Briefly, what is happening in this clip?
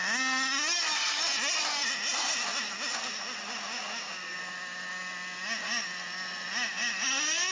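Traxxas Revo RC monster truck's nitro two-stroke engine idling steadily, broken by several throttle blips that rise and fall in pitch. It fades as the truck drives off and grows louder as it comes back.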